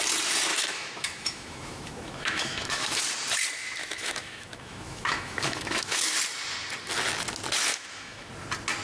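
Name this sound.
impact driver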